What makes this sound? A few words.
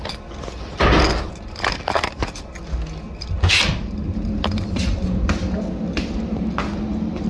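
door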